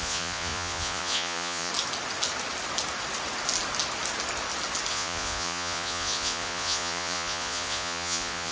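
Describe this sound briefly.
Steady rain falling, with scattered sharp ticks of single drops striking nearby.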